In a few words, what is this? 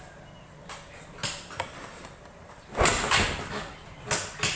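clothing rustle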